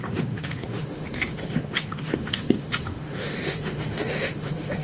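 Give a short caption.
Close-up chewing of a mouthful of chicken chow mein with raw onion slices: wet mouth clicks and soft crunches at an irregular pace.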